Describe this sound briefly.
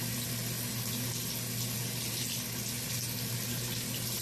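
Water running from a tap into a sink, over a steady low hum.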